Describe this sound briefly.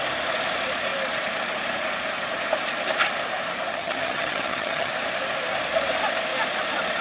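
Bus engines idling steadily, with a few short clicks.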